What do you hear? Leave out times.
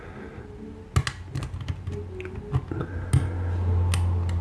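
Lock pick and tension wrench working the pins of a brass mortise cylinder during single-pin picking: scattered small metallic clicks and taps.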